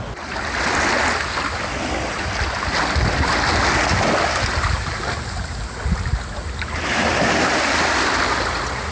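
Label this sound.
waves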